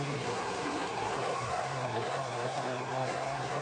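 Demolition derby vehicles' engines running loudly in a dirt arena, their pitch wavering up and down as the drivers rev them while manoeuvring and ramming.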